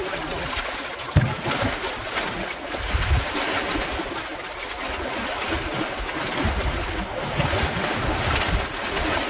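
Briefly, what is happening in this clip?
Outdoor seashore ambience: sea surf washing over rocks as an even hiss, with wind buffeting the microphone in low rumbling gusts.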